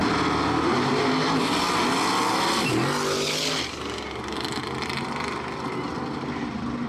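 Drag cars launching and running at full throttle, engine pitch climbing, with a brief drop and climb again about three seconds in as a gear changes. The sound is loudest for the first four seconds, then falls away as the cars go down the track.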